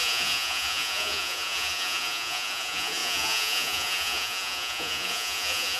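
Sliced onions sizzling steadily in hot oil in a pot, stirred with a wooden spatula while they fry to a light brown.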